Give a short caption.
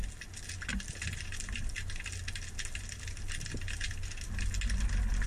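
Underwater sound picked up through a camera housing.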